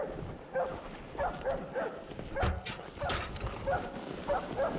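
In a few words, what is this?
dog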